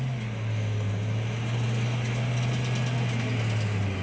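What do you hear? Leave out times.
Heavy construction machine's diesel engine running continuously with a low hum, its pitch dipping briefly now and then and settling at slightly different speeds.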